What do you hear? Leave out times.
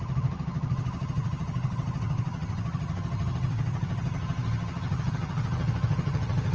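Suzuki ST250E's 249 cc air-cooled single-cylinder engine idling steadily through its exhaust.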